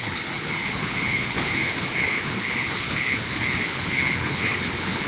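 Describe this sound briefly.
Steady loud din of a working stone crusher plant and a JCB 530-70 telehandler's diesel engine as it loads crushed stone into a tipper truck.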